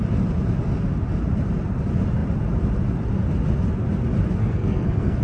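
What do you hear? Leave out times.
Steady low rumble of a car on the move, with road and engine noise heard from inside the cabin.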